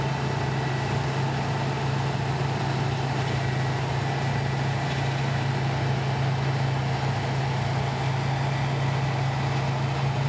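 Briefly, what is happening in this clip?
New Holland CX combine harvester working a wheat field.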